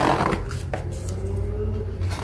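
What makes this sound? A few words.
book pages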